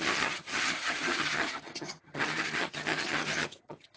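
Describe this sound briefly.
Plywood board being hand-sanded with sandpaper on a sanding block.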